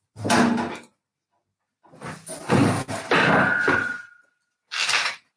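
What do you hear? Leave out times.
Bumps and rustling in three short bursts.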